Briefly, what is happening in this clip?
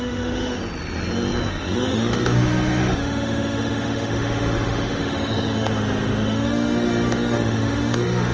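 RC model airplane's motor and propeller running steadily, heard from a camera on board the plane, the pitch rising and dipping a little with the throttle.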